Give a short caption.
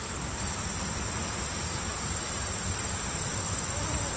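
A summer meadow insect chorus.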